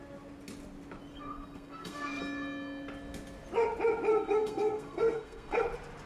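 A bell is struck once about one and a half seconds in and rings on, fading. Then a dog starts barking, about three and a half seconds in, in a quick run of barks.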